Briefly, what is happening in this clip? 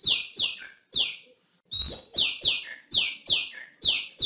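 Female oriental magpie-robin calling: bursts of short notes that slide downward in pitch, mixed with sharp clicks, repeated with brief pauses between. This is a lure call that bird keepers play to provoke male magpie-robins into singing.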